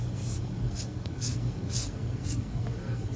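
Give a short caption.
Watercolour brush being stroked across paper.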